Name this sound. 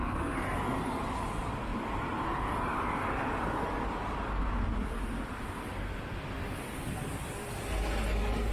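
road traffic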